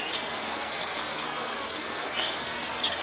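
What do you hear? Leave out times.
Steady rush of a forest waterfall.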